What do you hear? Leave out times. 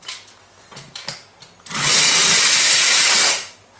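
Toy compressed-air car: rapid hand-pump strokes charge its air tank.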